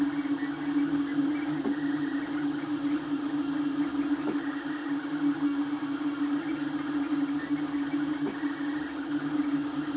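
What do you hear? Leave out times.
BLV MGN Cube 3D printer printing at high speed: its stepper motors and cooling fan give a steady, loud hum and whir, with faint ticks from the print head's rapid moves.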